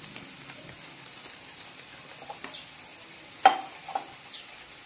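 Steel spoon stirring dry cornflour in a steel bowl, with faint scraping ticks and one sharp clink of spoon on bowl about three and a half seconds in, a lighter clink half a second later.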